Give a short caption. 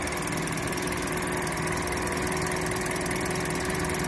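Toyota Dual VVT-i petrol engine idling steadily, heard up close from the open engine bay.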